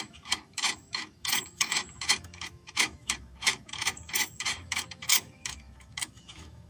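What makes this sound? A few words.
nut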